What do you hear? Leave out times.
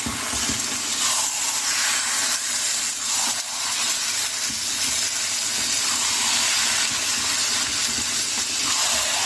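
Marinated chicken sizzling in oil in a nonstick wok with a steady hiss while it is stirred and turned with a wooden spatula, mixing in ginger-garlic paste.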